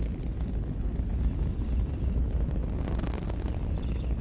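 Rocket explosion: a steady, heavy low rumble from the burning fireball, with crackling and popping over it that thickens about three seconds in.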